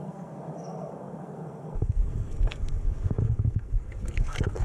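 Steady wind and river ambience, then about two seconds in, heavy wind buffeting on the microphone with irregular splashing and sloshing as a chub is lowered by hand into the shallows and released. The sound cuts off abruptly near the end.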